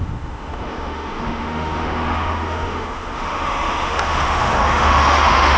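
Road traffic: a car engine hum for the first few seconds, then tyre and road noise from a passing car growing steadily louder toward the end.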